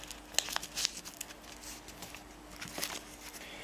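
A sheet of paper being folded over and creased by hand, crinkling with a few sharp crackles, over a faint steady hum.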